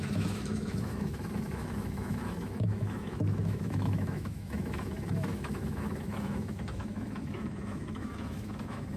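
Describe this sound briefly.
Tomra reverse vending machine taking in plastic deposit bottles one at a time.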